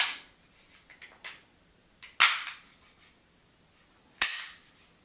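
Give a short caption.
Sharp metallic clicks from handling a Glock 17 Gen5 T4E RAM .43 calibre CO2 pistol.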